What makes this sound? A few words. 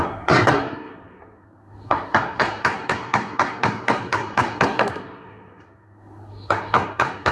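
mallet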